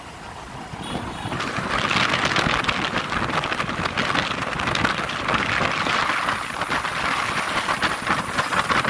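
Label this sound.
vehicle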